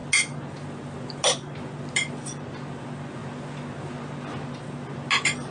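Spoons clinking against a glass mixing bowl while pasta salad is tossed: a few sharp separate clinks in the first few seconds, then a quick run of three near the end, over soft stirring.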